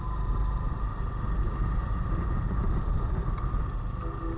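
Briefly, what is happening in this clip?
Motorcycle riding along at a steady pace: engine running evenly under a steady rumble of wind and road.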